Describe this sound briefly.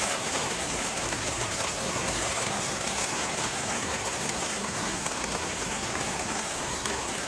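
Steady rain falling, a dense even hiss, with low rumbles coming up now and then.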